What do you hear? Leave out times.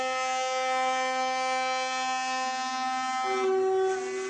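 Ship's horns blowing. A short blast comes first.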